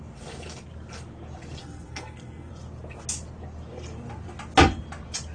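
Wet slurping and eating noises from cold buckwheat noodles eaten out of a stainless steel bowl, with scattered small clicks and one sharp metallic clink about four and a half seconds in, utensils or bowl against steel.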